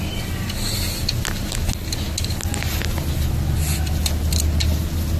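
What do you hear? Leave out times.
Shiba Inu puppy rummaging in grass: scattered sharp clicks and rustles.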